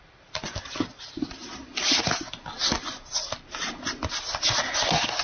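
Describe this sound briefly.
Stiff trading cards being leafed through in the hands.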